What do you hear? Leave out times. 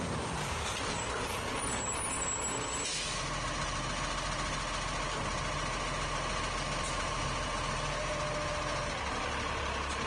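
Side-loading garbage truck running close by.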